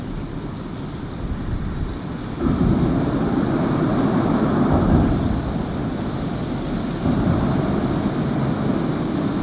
Kungsbron, Sollefteå, Under the bridge
Just under the Kungsbron bridge by the river Ångermanälven we could listen to this outdoor room created by the bridge, the rain and the cars passing along over the bridge splices. WLD